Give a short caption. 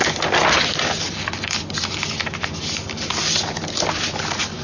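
Sheets of printed paper being handled and moved over a sketchbook page.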